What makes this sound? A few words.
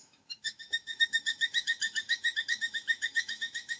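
bird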